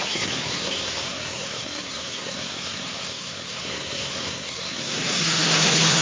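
Replica Gnome rotary aero engine running on a test stand, its cylinders and propeller spinning together. The engine note eases back about half a second in and grows louder again around four and a half seconds in.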